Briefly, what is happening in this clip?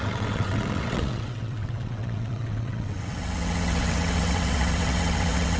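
Long-tail boat's inboard engine running steadily under way, a loud low drone mixed with the rush of water and wind.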